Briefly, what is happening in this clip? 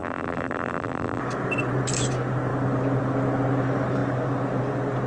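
Distant RAF Sea King search-and-rescue helicopter hovering, heard as a steady low drone.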